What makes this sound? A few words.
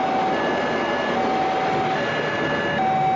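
level crossing alarm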